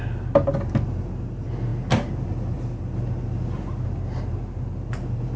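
Overhead RV cabinet doors being closed: a few light clicks, then one sharper knock about two seconds in and a faint tap later. The doors are soft-closing.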